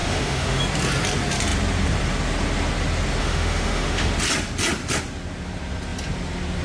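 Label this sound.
impact wrench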